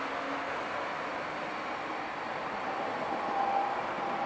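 Steady, even rush of distant city traffic, with a faint thin whine coming in about two and a half seconds in.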